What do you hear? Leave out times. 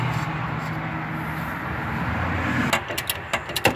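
A steady low hum.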